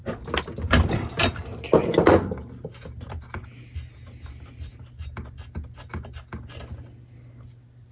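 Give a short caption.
Spark plug being unscrewed from a small two-stroke trimmer engine with a spark plug wrench.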